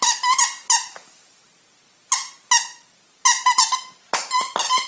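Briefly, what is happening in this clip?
Squeaker in a plush snowman dog toy squeaking over and over as a corgi puppy chews it, in quick runs of short, pitched squeaks.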